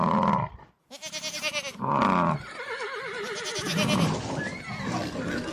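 Farm-animal calls in loud succession: a long call, a brief break, a burst of rapid pulsing, another long call, then a call with a wavering, trembling pitch like a bleat, and one more long call near the end.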